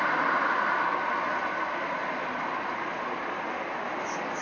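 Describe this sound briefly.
Airbus A320 jet engines running as the airliner rolls out down the runway after touchdown, a steady roar that slowly fades as it moves away.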